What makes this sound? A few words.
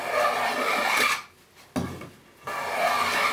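hand plane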